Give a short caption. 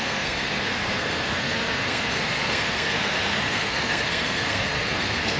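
Heavy downpour: rain falling hard and steadily, an even, unbroken hiss.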